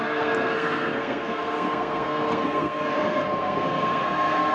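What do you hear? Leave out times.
Single-engine floatplane's piston engine and propeller running at low power on the water.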